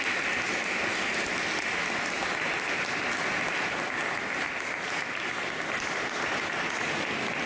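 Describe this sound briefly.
Audience applauding.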